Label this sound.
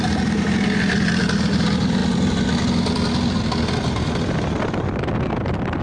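car engine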